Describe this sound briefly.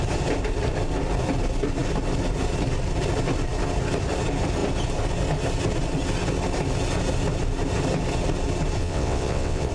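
North Shore Line electric interurban car 749 running at speed, heard from inside the car: a steady rumble of wheels on rail and running gear.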